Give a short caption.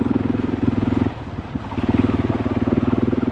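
KTM 500 EXC-F enduro motorcycle's single-cylinder four-stroke engine running on a trail ride. Its note swells and falls back several times, with a few brief dips and some scattered clicks.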